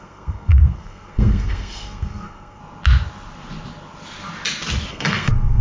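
Pieces of butter set down one after another into a ceramic bowl on a kitchen scale: three soft thuds, the last with a sharp click. Near the end comes a quick run of clicks, then a steady low hum starts.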